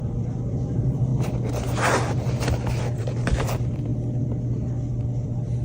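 Brief rustling and scraping from a hand handling a leather sneaker, with a few small clicks, between about one and a half and three and a half seconds in, over a steady low hum.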